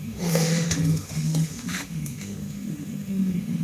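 Low room hum with faint soft rustling and handling noises.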